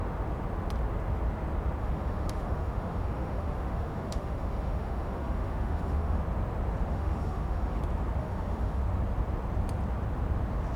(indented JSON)
{
  "title": "Lithuania, Vilnius, at the Gediminas castle",
  "date": "2012-11-06 14:30:00",
  "description": "cityscape and autumnal rain drops",
  "latitude": "54.69",
  "longitude": "25.29",
  "altitude": "123",
  "timezone": "Europe/Vilnius"
}